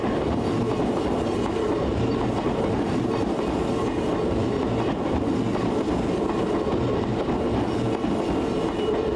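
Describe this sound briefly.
Odakyu Line electric commuter train rolling past close by, a steady loud rumble with irregular clatter from the wheels over the rail joints.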